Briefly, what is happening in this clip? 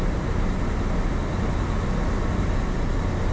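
Semi truck cruising on the highway, heard from inside the cab.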